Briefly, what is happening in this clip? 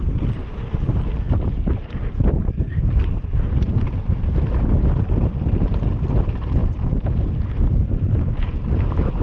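Wind buffeting the microphone of a camera on a mountain bike descending a dirt trail at speed, mixed with the rumble of knobby tyres on hard-packed dirt and the rattle of the bike.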